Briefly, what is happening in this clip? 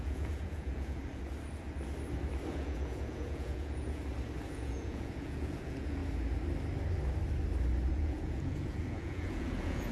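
City street traffic: cars and buses passing on the avenue, a steady low engine rumble that swells as vehicles go by.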